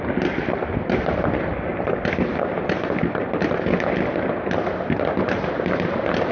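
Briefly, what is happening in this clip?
Many fireworks and firecrackers going off at once across a neighbourhood: a dense, unbroken rattle of bangs and crackles, with no pauses.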